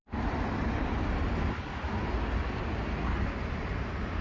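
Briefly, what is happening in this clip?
City street traffic: a steady low rumble of vehicles and road noise.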